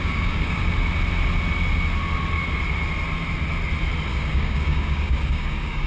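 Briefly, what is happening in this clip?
A 1984 Land Rover Series III driving along at a steady speed, heard from inside its cab: a steady low engine drone with road and wind noise and a thin high steady whine.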